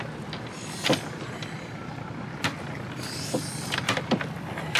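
A steady, engine-like low hum with several sharp knocks and two short hissing stretches.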